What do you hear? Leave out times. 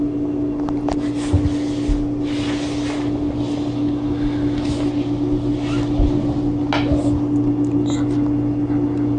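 A steady low hum runs throughout.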